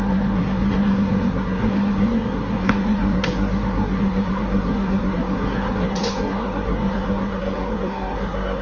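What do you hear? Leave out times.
Electric stand mixer's motor running steadily with an even hum, with a few light clicks and knocks over it.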